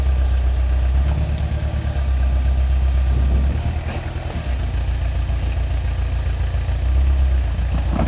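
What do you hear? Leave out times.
Engine of a homemade tow-behind backhoe running steadily while the boom and bucket dig.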